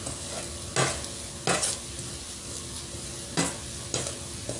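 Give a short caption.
About a dozen light knocks and taps of a stainless steel mixing bowl against a metal tray as a ball of dough is tipped out onto it.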